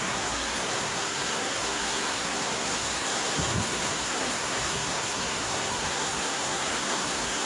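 Steady, even rushing noise of heavy rain and running floodwater.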